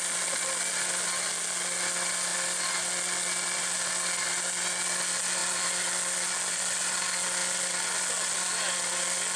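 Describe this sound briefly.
Electric winch on an off-road vehicle running steadily under power, winding in its cable, with a constant motor whine.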